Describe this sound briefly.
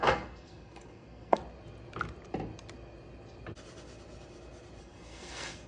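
Wooden spoon stirring a thick cream soup in a pot, with soft scrapes and a few irregular knocks of the spoon against the pot.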